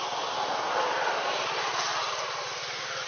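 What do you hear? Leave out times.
A steady rushing noise.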